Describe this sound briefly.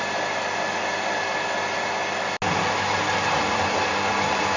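Electric transfer pump running steadily, a hum with a hiss, as it draws fresh-pressed apple juice through a hose out of a tub.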